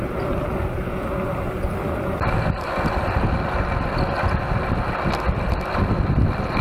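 Wind buffeting the microphone of a handlebar-mounted camera on a moving mountain bike, a steady rumbling rush. The noise changes character about two seconds in.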